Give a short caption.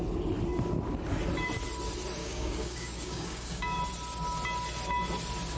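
1909 H.K. Porter 2-6-0 narrow gauge steam locomotive running toward the listener, growing louder.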